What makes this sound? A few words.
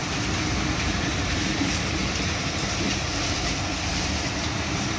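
train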